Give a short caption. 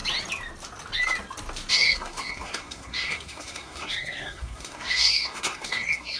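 Several Waterslager canaries chirping: short arched notes, repeated irregularly and overlapping, with occasional sharp clicks.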